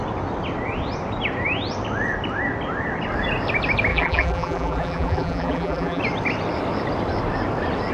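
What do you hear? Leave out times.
Outdoor ambience: birds chirping repeatedly over a steady background hiss.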